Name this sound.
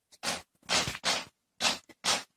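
scratching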